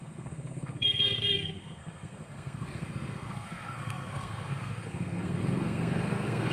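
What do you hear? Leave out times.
A motor vehicle's engine running.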